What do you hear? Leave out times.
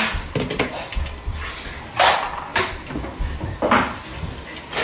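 Plastic Lego pieces being handled and pressed together: irregular small clicks and rattles, with a few sharper snaps.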